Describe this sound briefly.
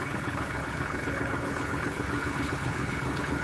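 BR Class 14 diesel-hydraulic shunter's Paxman Ventura engine running as the locomotive approaches slowly, a steady engine hum with a high whine over it, getting gradually louder.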